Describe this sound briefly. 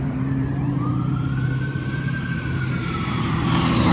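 Police car sirens wail, rising and falling, as police cars speed past one after another.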